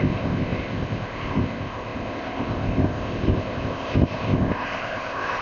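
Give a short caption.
Twin-engine turboprop airliner taxiing close by with its engines and propellers running.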